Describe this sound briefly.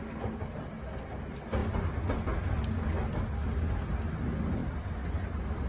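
A 1928 Kawasaki-built wooden Hankai tram with nose-suspended traction motors, running along street track with a steady low rumble and scattered clacks from the wheels on the rails.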